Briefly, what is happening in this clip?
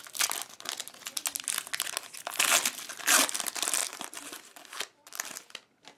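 Foil wrapper of a Pokémon TCG Team Up booster pack crinkling in the hands and being torn open.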